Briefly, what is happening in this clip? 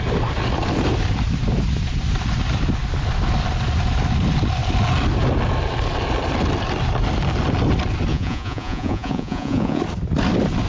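Wind buffeting the camera microphone at speed, over the steady hiss of a snowboard sliding and carving on snow.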